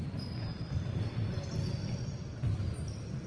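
Basketball being dribbled on a wooden gym floor, with players' running footsteps and short, high squeaks of sneakers on the court.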